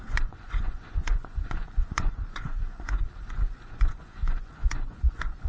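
Nordic walking poles' metal tips clicking sharply on the snowy, frozen sidewalk at a steady walking pace, about twice a second, over the dull thuds of footsteps.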